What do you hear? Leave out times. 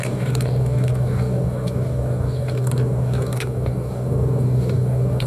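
Cats crunching dry kibble from plastic dishes: many short, crisp crunches and clicks, over a steady low hum.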